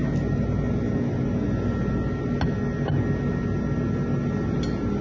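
Steady machine hum with a few faint steady tones in it. Two short sharp knocks come about half a second apart, roughly halfway through.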